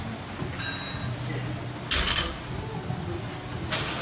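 Loaded barbell with bumper plates on a gym floor: a faint metallic clink about a second in, then one heavy thud of the bar coming down about two seconds in, over steady gym background noise.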